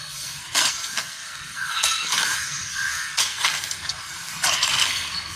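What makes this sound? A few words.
hoe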